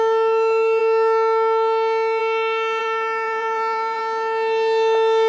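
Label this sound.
warning siren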